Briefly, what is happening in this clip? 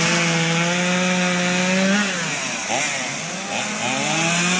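Two-stroke chainsaws cutting through fallen tree trunks, more than one running at a time. Their engines rev up and down continuously.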